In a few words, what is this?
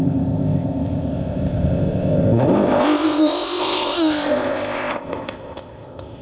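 car engine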